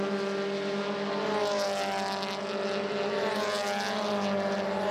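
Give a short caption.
Race cars from the GT300 and Toyota GT86 one-make classes passing at speed, engines and exhausts at high revs.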